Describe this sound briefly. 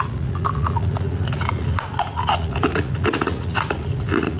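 Hard ice being bitten and chewed close to the microphone: a long run of sharp, irregular cracks and crunches as the ice breaks between the teeth.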